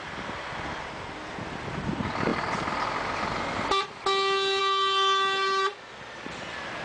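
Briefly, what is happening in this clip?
Convoy of trucks passing close by, engines running and tyres rushing on the road.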